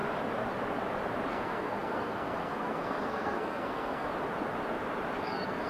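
Steady, even jet-engine noise from an airliner at the airport, with no rise or fall. A few short bird chirps near the end.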